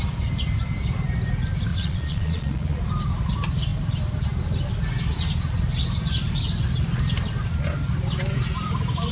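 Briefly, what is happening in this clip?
A chorus of frogs calling after rain: a steady low croaking drone, with many short higher chirps scattered through it.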